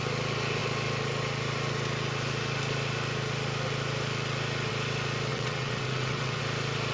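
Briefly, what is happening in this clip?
A small petrol generator runs steadily.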